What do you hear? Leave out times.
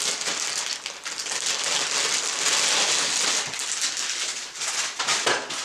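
Clear plastic bag crinkling as it is torn open and handled.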